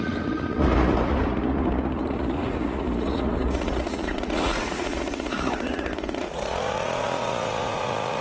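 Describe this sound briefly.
Chainsaw running loud and steady.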